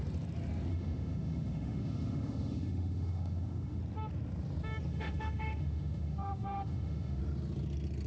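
Touring motorcycles rumbling past with a steady, low engine drone. Short horn toots start about two and a half seconds in, with a quick run of about four beeps around the middle and two more shortly after.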